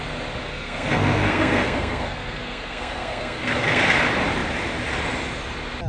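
Hand-held electric drill boring into a corrugated metal wall panel over steady construction-site noise, growing louder twice.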